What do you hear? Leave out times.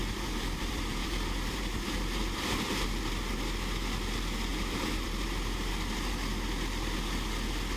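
Fairchild J44 turbojet engine running at a steady speed: a loud, even rushing noise with no change in speed.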